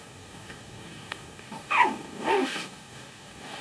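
A puppy gives two short, high-pitched yips close together about two seconds in, while playing; a single small click comes just before.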